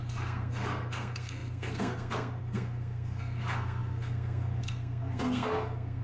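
Metal chopsticks and dishes clinking in scattered light clatters over a steady low hum. A brief louder sound comes about five seconds in.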